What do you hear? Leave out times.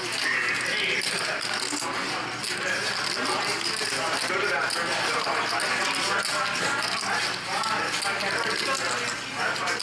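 Poker chips clicking steadily as a player handles a stack at the table, under a low murmur of voices.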